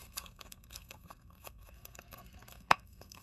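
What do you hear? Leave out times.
Small cardboard toy box being cut and torn open by hand.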